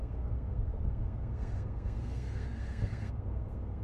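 A first-time player blowing into a zurna without sounding a proper note: a breathy hiss of air through the instrument lasting about a second and a half, starting about one and a half seconds in, which she takes for air leaking around the reed. The low rumble of the moving car runs underneath.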